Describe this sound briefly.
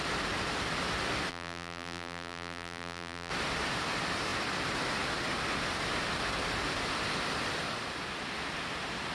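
Rain pattering steadily on a tarp shelter, a dense, even hiss.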